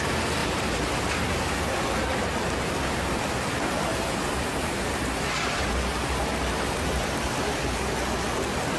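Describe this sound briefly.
Steady sizzling and bubbling from a huge cauldron of plov cooking over the fire.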